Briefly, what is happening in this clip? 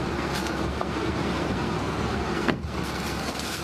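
Steady outdoor vehicle rumble.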